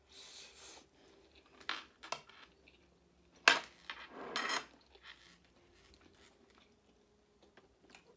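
Eating sounds from two people having grilled kebab: chewing and biting, with scattered clicks of dishes and cutlery, the sharpest a little under three and a half seconds in.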